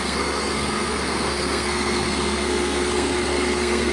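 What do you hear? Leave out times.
Countertop blender running on a jar of salsa: a few light clicks.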